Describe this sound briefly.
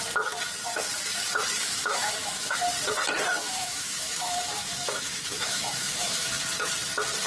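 Sliced okra and onion sizzling in a small frying pan while a spatula stirs and tosses it, with frequent irregular clinks and scrapes of the spatula against the pan over a steady hiss.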